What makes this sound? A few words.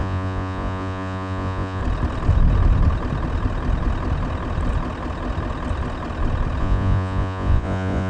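car engine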